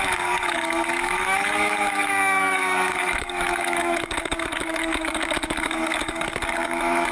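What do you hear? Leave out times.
Kawasaki Ninja 250's parallel-twin engine running hard at high revs under a track-speed ride, with wind noise on the microphone.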